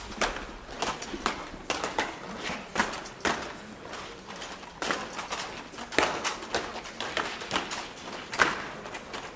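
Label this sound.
footsteps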